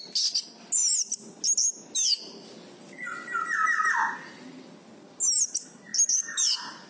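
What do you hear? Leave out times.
Orange-headed thrush singing: several bursts of rapid, varied whistles and trills, some phrases gliding downward.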